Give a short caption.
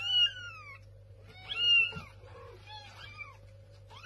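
Kitten mewing repeatedly.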